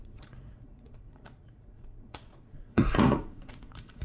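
Foil football-card pack handled with a few faint clicks, then torn open in one loud, sharp rip about three seconds in.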